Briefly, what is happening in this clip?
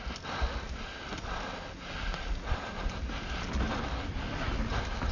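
Hardtail mountain bike rolling fast down a rough dirt trail: tyre noise with a dense, irregular rattle of chain and frame knocking over roots and bumps, over a low rumble.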